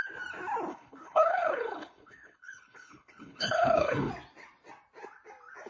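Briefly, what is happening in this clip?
Two-week-old Labrador Retriever puppies whining and crying.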